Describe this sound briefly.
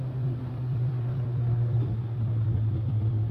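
Triumph Sprint ST 955i's inline three-cylinder engine running at steady revs.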